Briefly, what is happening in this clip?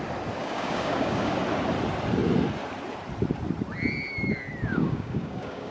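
Wind buffeting the microphone in uneven gusts over a steady rush of surf.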